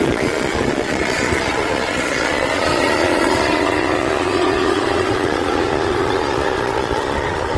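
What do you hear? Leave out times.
Engine and propeller of an ultralight flying-boat trike droning steadily as it flies past overhead.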